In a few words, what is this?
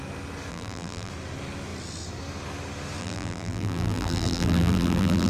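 motor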